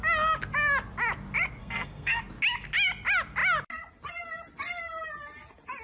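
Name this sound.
puppy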